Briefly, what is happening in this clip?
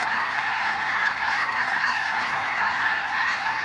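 A large flock of snow geese calling in flight, a dense unbroken chorus of honks.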